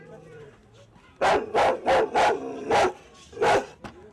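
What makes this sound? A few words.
dog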